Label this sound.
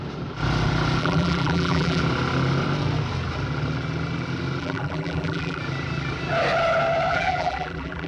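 motorcycle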